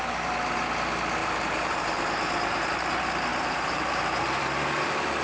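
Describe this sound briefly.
Big tractor diesel engines running steadily: a John Deere 8400 close by, with a Case IH 620 Quadtrac behind it. The Quadtrac is stuck in mud and tethered to the Deere by a tow line for a pull.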